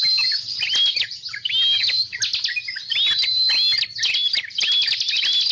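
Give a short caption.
Bird-lure recording of prenjak and ciblek prinias and trucukan (yellow-vented bulbul): rapid, overlapping high chirps and short rising whistle notes, repeated without a break.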